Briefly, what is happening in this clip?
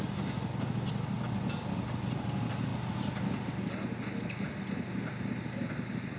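An engine running steadily at idle, a low even drone, with a few faint clicks and knocks over it.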